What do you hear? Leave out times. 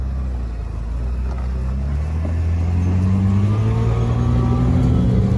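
Engines of lifted UAZ off-road vehicles on big mud tyres revving up and down repeatedly as they crawl through mud and water.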